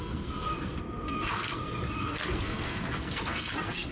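Sea water sloshing and splashing against the hull of a small fishing boat, with a steady low wash of wind and sea and many short, sharp splashes and clicks.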